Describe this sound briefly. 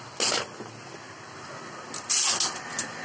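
Sharp metallic clicks and knocks of small parts being handled as a motorcycle starter motor is taken apart by hand.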